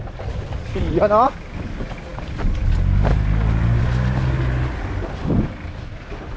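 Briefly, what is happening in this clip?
Mitsubishi Delica Space Gear van's engine revving under load on an off-road course, its pitch rising and falling as the driver works the throttle over dirt mounds.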